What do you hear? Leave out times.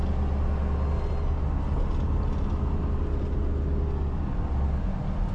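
Truck running on the road, heard from inside the cab: a steady engine drone and road noise, heavy in the low end.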